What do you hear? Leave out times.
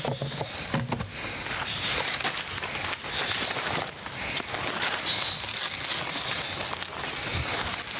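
Footsteps sloshing and splashing through shallow floodwater in wet marsh grass, with irregular rustling and brushing of the grass.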